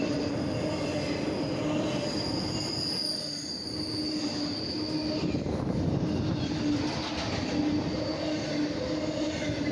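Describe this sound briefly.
Empty intermodal well cars of a freight train rolling past, steel wheels rumbling and clacking over the rail joints.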